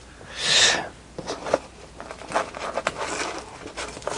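Trading cards and a clear plastic card sleeve handled by hand: a short crinkling rustle about a second in, then light clicks and rustles as cards are set down and picked up.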